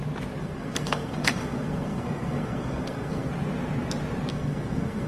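Steady low hum of a washing machine and dryer running, with a few light clicks and taps from a sticker sheet being handled and a sticker pressed onto a planner page.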